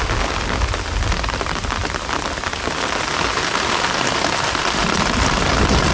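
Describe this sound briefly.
Steady rain falling on the rainfly of a Gazelle T3X tent, a dense patter of drops.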